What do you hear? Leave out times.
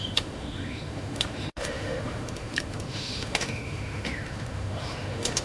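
Small birds chirping on and off in the background, with scattered sharp clicks and crunches of crab shell being eaten by hand.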